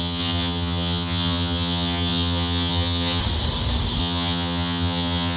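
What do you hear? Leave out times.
Outdoor garden ambience: a steady, high, continuous drone of insects over a low steady hum, with a few short bird chirps.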